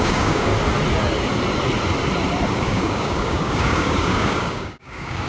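Ocean surf breaking and washing up a sand beach, with wind buffeting the microphone. The sound drops out sharply for a moment about four and a half seconds in.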